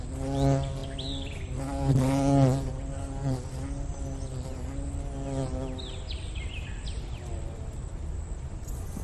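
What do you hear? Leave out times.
Insects buzzing.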